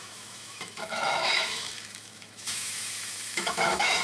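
Bass fillets sizzling in butter in a cast iron skillet while a spatula scrapes the pan and turns them, with a single knock early on. The sizzle grows louder and brighter about two and a half seconds in.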